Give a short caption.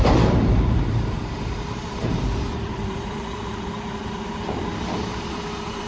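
Freightliner garbage truck with a Pak-Mor side-loader body, its diesel engine running with a steady hum.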